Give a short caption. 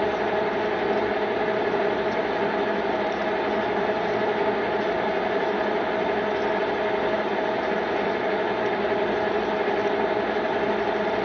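A 1616 metal lathe running steadily while a large twist drill cuts the centre bore of a spinning backplate blank: a constant machine drone with several steady tones, even in level throughout.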